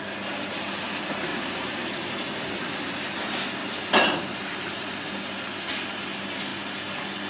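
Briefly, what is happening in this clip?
Steady rush of running water with a low, even hum beneath it, broken by a few short, sharp clicks.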